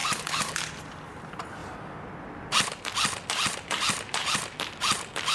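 Echo 1 Platinum M4 airsoft electric rifle (AEG) firing rapid single shots, each a sharp snap, about four a second, in two strings split by a pause of about a second and a half.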